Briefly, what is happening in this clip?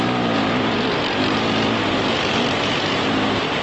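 Dirt bike engine heard close up from the rider's helmet, its pitch rising and falling again and again as it revs while riding, over a steady rushing noise of wind and the trail.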